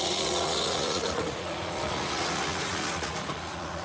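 Two supercars accelerating hard away down a runway. The engine note is loudest at the start, then sinks slightly in pitch and fades as they pull into the distance.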